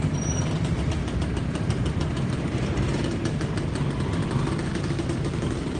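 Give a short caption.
A procession of classic motorcycles and motor scooters riding slowly past at low revs, many engines running together, steady and loud.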